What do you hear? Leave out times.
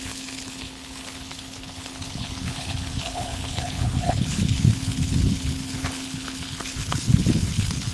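Pig liver sizzling on a hot flat stone over a wood fire: a steady frying hiss with scattered small pops.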